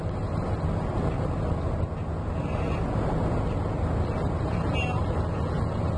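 Steady rumble of road and wind noise inside a moving car's cabin, heavy in the low end, starting abruptly just after the start.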